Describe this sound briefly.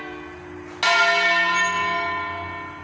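Church bells in a campanile rung by hand 'a stanga' (by lever), several bells of different pitch sounding in turn.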